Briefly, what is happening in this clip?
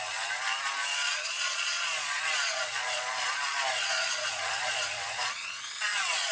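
Dremel rotary tool with a sanding drum grinding away a plastic RC car chassis: a high whine whose pitch sags and rises as the drum is pressed in and eased off.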